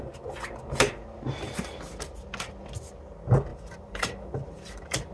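Tarot cards being shuffled and handled: irregular light taps and flicks of the cards, with firmer taps about half a second in and again past halfway.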